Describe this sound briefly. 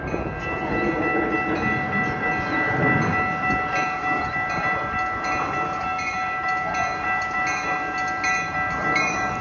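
Metra commuter train at the station, its rumble under a steady ringing.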